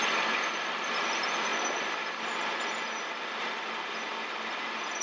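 Steady in-flight cabin noise of a Robinson R22 Beta II helicopter in cruise, heard through the headset intercom as an even hiss with no low rumble.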